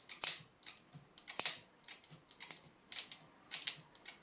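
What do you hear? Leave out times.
Locking mechanism of a speargun camera mount being snapped open and shut again and again by hand.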